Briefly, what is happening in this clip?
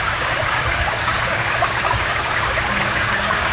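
Small garden waterfall: water running steadily down over the stones.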